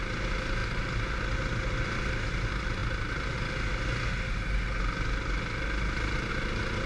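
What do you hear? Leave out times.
KTM 450 dirt bike's single-cylinder four-stroke engine running under way, its pitch rising and falling as the throttle opens and closes.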